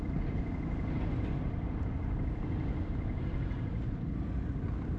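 Road traffic at a city intersection: a steady low rumble of car and bus engines and tyres, heard through a bike-mounted action camera with some wind on the microphone. A faint, rapidly pulsing high tone fades out about two seconds in.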